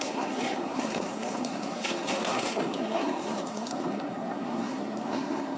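Outboard motor running steadily at low revs, with water lapping at the boat; a brief rush of noise comes near the end.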